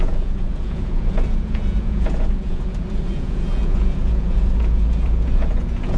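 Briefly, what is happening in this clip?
MAN Lion's City NL283 diesel city bus under way, heard from the driver's cab: a steady low engine and road rumble with frequent creaks, clicks and rattles from the bus body and cab fittings.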